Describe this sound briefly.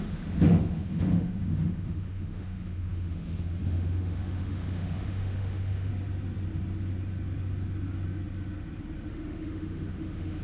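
Liebherr LB 30 drilling rig at work.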